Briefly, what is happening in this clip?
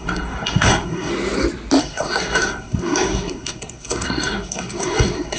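Plastic vinegar bottle handled and shaken over a plate of chips. A few sharp clicks and knocks stand out.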